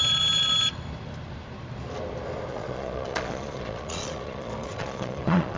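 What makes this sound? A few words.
crossing bell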